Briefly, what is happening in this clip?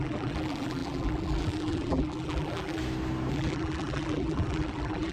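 Motorboat engine running at a steady pitch, with wind blowing across the microphone.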